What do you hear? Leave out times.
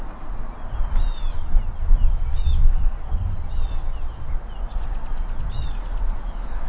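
Wind buffeting the microphone in a loud, uneven low rumble, with small birds giving short high chirps again and again throughout.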